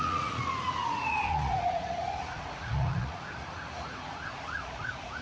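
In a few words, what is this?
siren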